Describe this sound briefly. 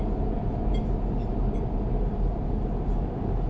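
Airbus A350-1000 cabin noise in cruise: the steady rush of airflow and engine drone, with a deep low rumble underneath.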